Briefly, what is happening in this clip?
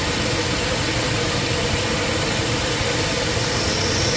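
Pump motor running steadily with a mechanical hum while pressure builds in the pipework.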